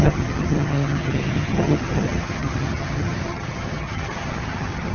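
City street traffic at a busy intersection: a steady rush of cars and engines, with a few short louder sounds in the first two seconds.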